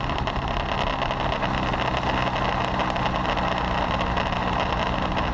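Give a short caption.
Paramotor trike's engine and propeller running steadily in flight, a constant drone with no change in pitch.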